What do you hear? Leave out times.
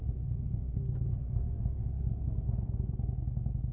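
Harley-Davidson Street Glide's V-twin engine running steadily under way, heard from the rider's seat.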